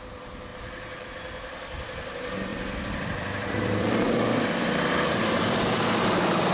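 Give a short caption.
Scania V8 truck with an open exhaust pipe accelerating past.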